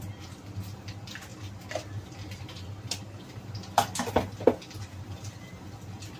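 Stir-frying noodles in a wok on a gas hob: a light sizzle with scattered small crackles and utensil scrapes over a steady low hum, and a few loud clatters of metal cookware about three and a half seconds in.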